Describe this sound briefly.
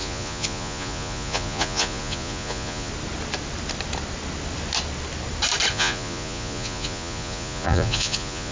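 Plastic clicks from handling a Minolta Maxxum 400si film SLR and its 35-80mm zoom lens as the lens is turned by hand.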